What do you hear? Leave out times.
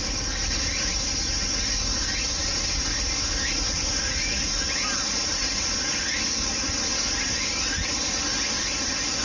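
Cicadas chorusing.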